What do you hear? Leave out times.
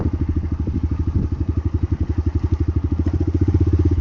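Single-cylinder dirt bike engine idling in neutral while the bike coasts downhill over a rough dirt trail, with knocks and rattles from the bumpy ground.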